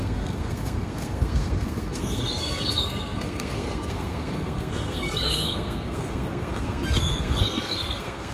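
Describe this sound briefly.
City ambience: a steady low rumble of traffic.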